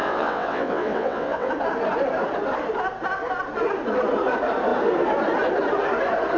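Studio audience laughing steadily, a continuous mass of many voices chuckling and laughing together.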